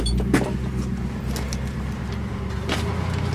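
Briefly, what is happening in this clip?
Footsteps knocking and crunching over debris on a littered cabin floor.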